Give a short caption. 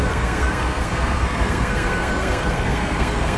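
Diesel locomotive approaching at a distance with a train of tank wagons: a steady low engine rumble.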